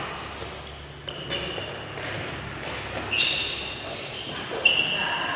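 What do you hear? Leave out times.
Badminton rally.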